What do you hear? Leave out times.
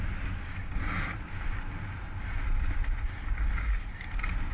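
Wind buffeting a helmet camera's microphone over the rumble of a downhill mountain bike's tyres on a dry, rough dirt trail at speed, with occasional knocks over bumps.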